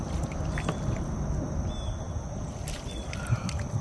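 Water sloshing and trickling around a fishing kayak, with a few light knocks and clicks.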